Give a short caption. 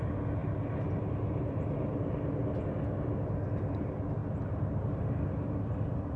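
Distant Norfolk Southern freight train's diesel locomotives rumbling steadily across the lake, easing slightly as the train moves along.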